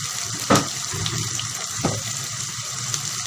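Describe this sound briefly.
Onions, green chillies and ginger-garlic paste sizzling in hot mustard oil in a wok: a steady frying hiss with a few sharp pops.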